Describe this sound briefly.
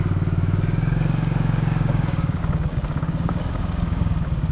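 Motorcycle engine running steadily under way.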